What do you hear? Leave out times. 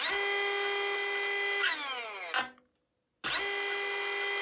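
Castle 2028 800kV sensored brushless motor spinning free on its Mamba Monster X 8S ESC with no pinion fitted, making a whine. It is run up, held at a steady pitch, and left to coast down with a falling whine.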